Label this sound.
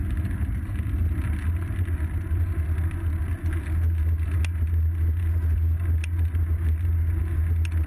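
wind noise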